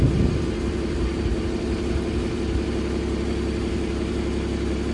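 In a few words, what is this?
car engine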